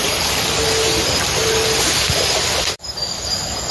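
Insects chirring steadily over an outdoor hiss, with a short low note repeating about once a second. The sound briefly drops out about three seconds in.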